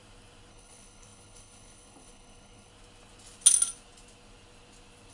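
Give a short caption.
Glass Ramune bottles clinking while they are held in a gas burner flame. There are a few sharp, ringing clinks.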